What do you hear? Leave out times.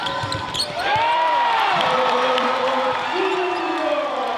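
Live basketball game on a hardwood court: the ball bouncing amid overlapping shouts from players and spectators.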